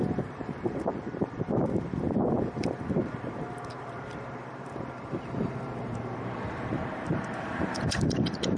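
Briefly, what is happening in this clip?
A hand sloshing and stirring through shallow seawater over sand and shells.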